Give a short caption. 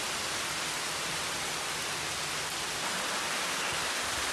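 Rain falling in strong wind.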